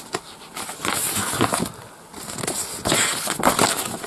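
Paper DVD booklet being opened and its pages turned by hand: paper rustling with a few sharp handling clicks, in two bursts about a second in and about three seconds in.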